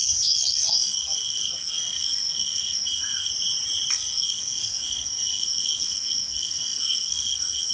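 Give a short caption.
Steady chorus of crickets or other insects trilling.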